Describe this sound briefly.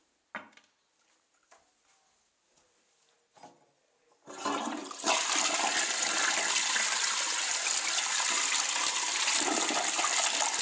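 2000s Crane Plumbing toilet flushing.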